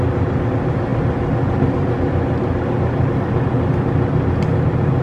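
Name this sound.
hum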